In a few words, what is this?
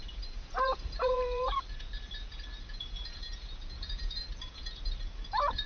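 dog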